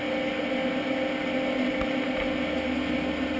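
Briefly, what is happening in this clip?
Metal lathe running steadily, its motor and gearing giving a constant hum with a few clear steady tones, while the bore of a steel boss is machined out to size.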